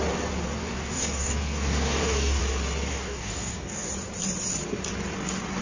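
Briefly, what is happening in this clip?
Red cotton blouse cloth being handled and cut with large tailor's shears.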